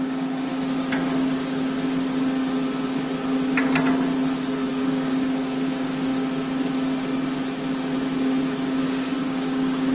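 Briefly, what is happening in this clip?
Steady low electrical hum of the shop.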